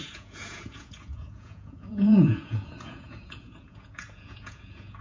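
Chewing and crunching on a panko-crumbed fried oyster, with small crisp clicks throughout. About two seconds in, the eater gives a short hum that falls in pitch.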